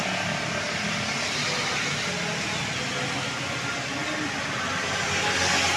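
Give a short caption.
Steady street traffic noise: motorcycles and cars running past, with a constant engine hum.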